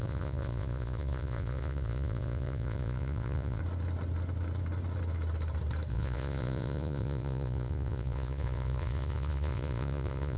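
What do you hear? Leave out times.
A 1970 Ford Maverick drag car's engine running at a loud, steady idle as the car rolls slowly.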